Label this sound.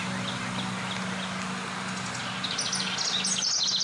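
bird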